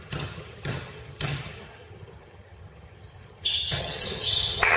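A ball bouncing on a hard hall floor, four thuds about half a second apart that ring in the hall. A loud wash of crowd noise rises in the last second or so.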